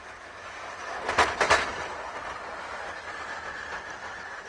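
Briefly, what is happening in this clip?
Pickup truck with a V-plow pushing snow: the engine running under load with the rush of snow off the blade, swelling and fading as the truck moves nearer and away.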